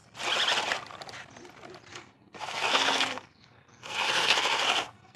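Plastic toy tractor and loaded toy trailer rattling and scraping over gritty dirt in three bursts of about a second each.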